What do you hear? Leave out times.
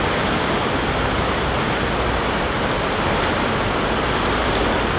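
Fast-flowing, flood-swollen river water rushing steadily.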